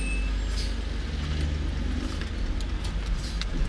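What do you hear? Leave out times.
Heavy diesel truck engine idling steadily, heard from inside the cab.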